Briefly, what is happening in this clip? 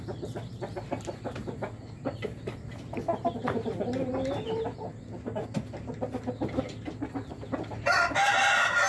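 Young chickens clucking.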